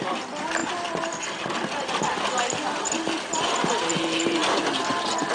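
Hoofbeats of a pony trotting on arena sand in harness, pulling a two-wheeled driving carriage, under people talking.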